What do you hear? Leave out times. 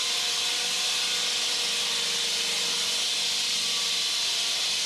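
Hydraulic diamond-blade wall saw cutting reinforced concrete.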